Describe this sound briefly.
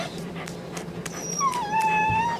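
Dog whining in high-pitched whimpers: a short one.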